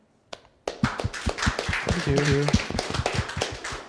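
Small audience applauding with hand claps, starting about a second in, with a voice heard briefly over the clapping.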